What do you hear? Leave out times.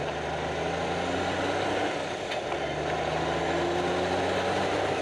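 Heavy truck accelerating through about five gear changes, heard from under the chassis by the rear axle: the low engine note breaks off briefly at each shift. A drivetrain whine climbs slowly in pitch as road speed builds, over steady road noise that grows louder.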